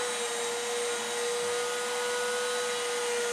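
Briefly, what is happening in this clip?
A rotary tool with a felt polishing wheel runs at high speed with a steady, high-pitched whine while buffing the edge of a Kydex holster.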